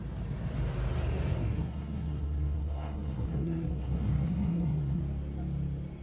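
A motor vehicle engine running with a low rumble, growing louder to a peak about three and a half to four and a half seconds in, then easing off.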